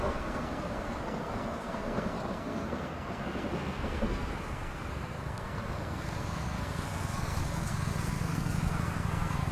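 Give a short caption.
Tram running along its route: a steady rumble from the wheels and running gear, with the traction motors' whine bending up and down in pitch.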